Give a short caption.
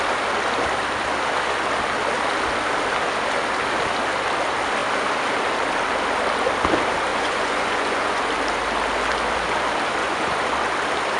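Shallow creek water rushing steadily over rocks between snow and ice banks, an even hiss.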